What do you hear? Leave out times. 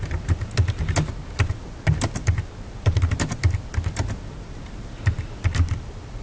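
Computer keyboard being typed on in irregular runs of keystrokes, with short pauses between words and phrases.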